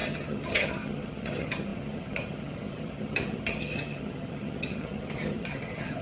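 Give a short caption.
Kitchen utensils clinking and knocking against pots and dishes during cooking.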